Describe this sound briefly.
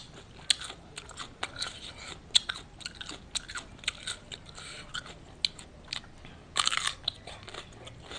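Close-miked crunching and wet chewing of a raw cucumber: a steady run of crisp little crunches as it is chewed, with a few louder bites.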